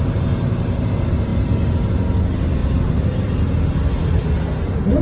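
A 2001 MAN 12.220 bus with a Custom Coaches CB30 body under way, heard from inside the passenger cabin: a steady engine drone mixed with road and tyre noise.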